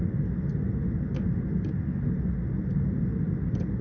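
Steady low room noise, with about seven faint, light ticks at uneven intervals.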